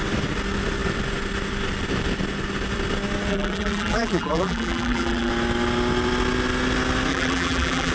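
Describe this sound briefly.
BMW S1000XR inline-four engine at freeway cruising speed, heard over heavy wind and road noise.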